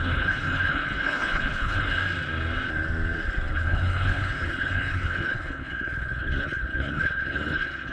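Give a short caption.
Ski-Doo Tundra 250 LT snowmobile's two-stroke engine running under load through deep powder, its revs rising and falling over and over.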